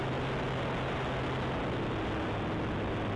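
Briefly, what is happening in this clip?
Onboard sound of an E-flite Air Tractor RC plane's propeller and electric motor in flight: a loud rushing of air from the spinning prop over the microphone.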